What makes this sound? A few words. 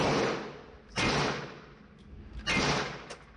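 gunshot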